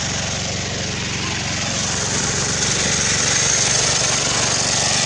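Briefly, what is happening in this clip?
Small engine running steadily at a constant speed, with a dense hiss over it.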